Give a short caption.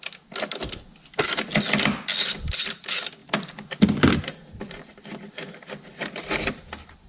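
Socket ratchet on an extension clicking in quick runs as the 13 mm battery hold-down bracket bolt is loosened, with lighter clicks of metal parts being handled in between.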